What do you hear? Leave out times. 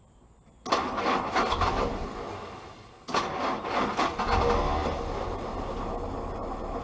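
Willys L134 Go Devil four-cylinder engine being cranked over by its starter in a long rhythmic spell. After a break it is cranked again.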